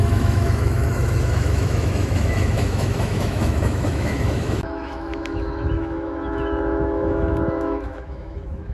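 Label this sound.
train horn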